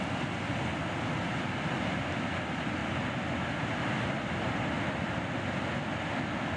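Muddy floodwater pouring over a weir below a barrage: loud, steady rushing of falling water.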